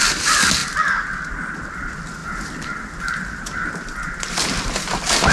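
A faint, rapid run of raspy animal calls, then a longer drawn-out call. Near the end comes louder rustling and crackling of brush and vines.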